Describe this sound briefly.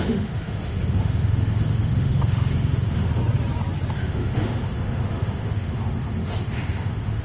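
Steady high-pitched insect drone.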